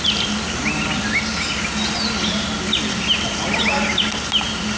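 Outdoor ambience of small birds chirping in many short, quick calls, over a steady low hum, with two sharp clicks close together near the end.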